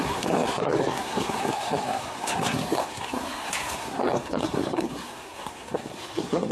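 1968 International Loadstar's V-345 gas V8 engine running, uneven and louder at first, then settling to a quieter, steady idle about two thirds of the way through, with some wind on the microphone.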